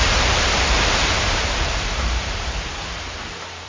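A steady rushing noise with no tone or rhythm in it, fading out gradually across the few seconds.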